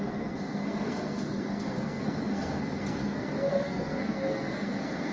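Articulated tram rolling slowly on a curved track as it approaches and passes close by: steady running rumble with a constant low hum, and two short wheel squeaks on the curve about three and a half and four and a half seconds in.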